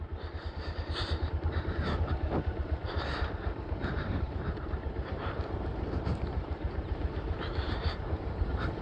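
Motorcycle running at low speed on a dirt road, heard from the rider's seat: a steady low rumble.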